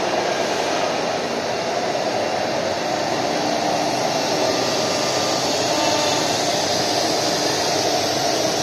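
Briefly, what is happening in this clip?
A 1325 ATC CNC router running, its spindle motors whirring steadily with machining hiss as it works a wooden board.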